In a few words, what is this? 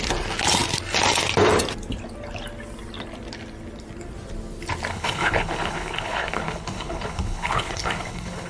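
liquid pouring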